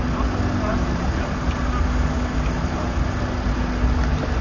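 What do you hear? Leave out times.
Steady high-pitched chirring of night insects such as bush crickets over a low steady rumble.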